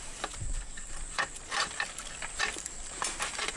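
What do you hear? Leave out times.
Irregular sharp clicks and knocks from the metal frame and fittings of a climbing tree stand as it is unhooked and handled.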